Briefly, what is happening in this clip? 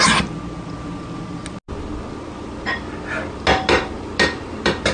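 Metal kitchenware clattering as an oven is opened and a metal loaf pan is handled on the oven rack.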